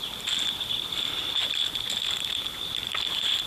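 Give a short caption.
Clear plastic zip-lock bags crinkling and small items clicking as they are handled, in short scattered bursts. A steady high insect chirring runs behind.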